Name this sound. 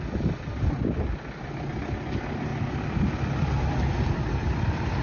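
tractor engine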